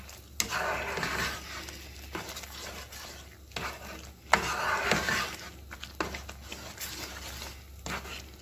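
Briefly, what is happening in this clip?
A spatula stirring a thick, bubbling sauce in a stainless steel skillet: soft scraping strokes now and then, with light knocks against the pan.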